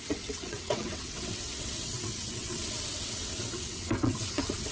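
Food sizzling steadily in a skillet on a gas stove, with a few sharp knocks from handling kitchenware, the loudest about four seconds in.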